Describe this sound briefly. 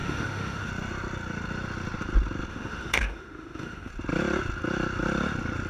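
Honda CRF450 dirt bike's single-cylinder four-stroke engine, revving up and down hard over and over while riding a rough woods trail, with clattering over the bumps.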